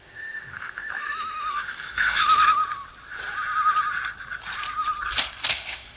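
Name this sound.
animal calls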